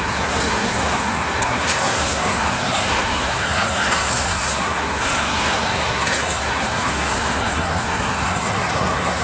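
A boat's engine running at low speed under a steady rush of wind and water.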